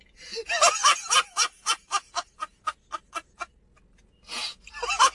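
A man laughing hard and loud in a long run of rapid 'ha-ha' pulses, about four a second, with louder whooping bursts about half a second in and again near the end.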